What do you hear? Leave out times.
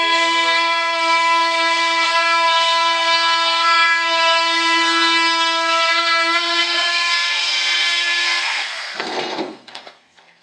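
Electric vibrating saw running with a steady high whine while cutting.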